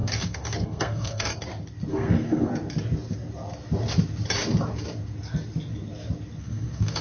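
Scattered light metallic clinks and knocks of steel kitchenware, with a few louder clinks about four seconds in and just before the end.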